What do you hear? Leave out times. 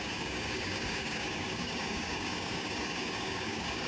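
A sparkling ground firework, a 'Dio' cracker, burning with a steady hiss as it throws out sparks, without any bang.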